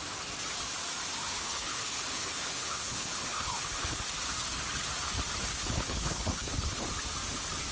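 A stream of water pouring and splashing into a water-park tipping bucket as it fills, a steady splashing hiss. From about halfway in, uneven low thumps and rumbles join it.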